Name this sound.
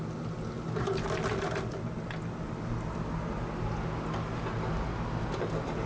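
deep fryer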